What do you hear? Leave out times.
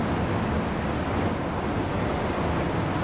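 MTR M-Train (Metro-Cammell electric multiple unit) running into the station platform: a steady rushing rumble of wheels and air heard through the platform screen doors.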